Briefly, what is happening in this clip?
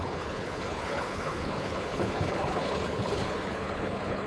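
Busy city street traffic: a steady hum of engines and tyres.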